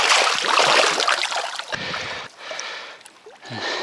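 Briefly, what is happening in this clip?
A hooked carp (sazan) thrashing and splashing in shallow water as it is grabbed by hand and hauled ashore.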